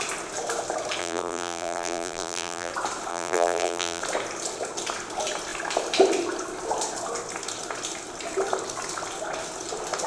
I have found some hole in watertower to put my small mics in...
Utenos apskritis, Lietuva